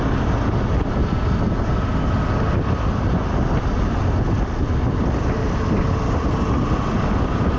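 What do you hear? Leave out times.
Steady rumbling noise of a moving road vehicle travelling along the road, with no break or change.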